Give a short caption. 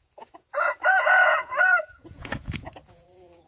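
Chickens calling in loud, drawn-out squawks.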